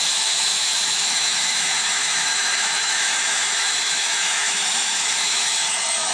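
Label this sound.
air pump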